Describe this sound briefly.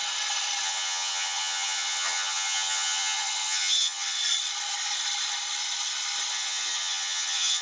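Delta benchtop band saw running, its blade cutting a curve through a thick wooden board: a steady, high-pitched whir.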